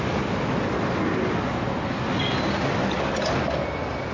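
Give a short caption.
City street traffic.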